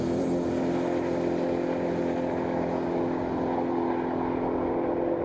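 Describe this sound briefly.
Twin-turbocharged GM LSX 427 V8 of a drag-racing Holden VP Calais at full throttle as the car launches and runs away down the strip.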